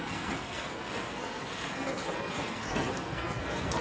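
Open-sided passenger tram running along a road, heard from on board: steady engine and road rumble.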